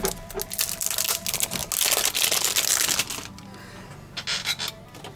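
Trading-card packaging crinkling and rustling as it is handled, most intense between about a half and three seconds in, with a sharp click about a second in.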